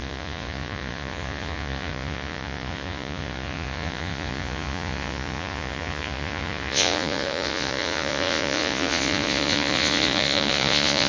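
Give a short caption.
Outdoor ambience from clips cut together, changing abruptly at each cut.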